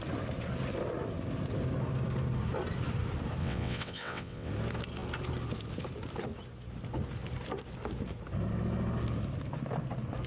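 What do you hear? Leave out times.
Armored Chevrolet Suburban driving on flat run-flat tires over rocks and through brush.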